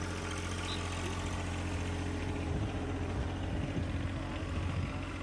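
A steady low hum from an idling engine, with some uneven low rumbling about halfway through.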